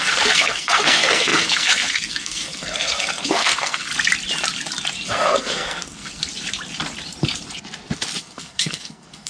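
Water running from a spout into a wooden log trough and splashing as a person washes his head and face under it. About seven and a half seconds in it gives way to a much quieter stretch with scattered light ticks.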